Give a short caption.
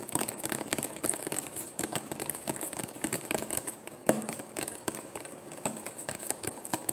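Rapid, continuous fingernail tapping and crinkling on a thin plastic water bottle, a dense run of small sharp clicks.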